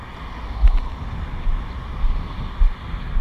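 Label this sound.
wind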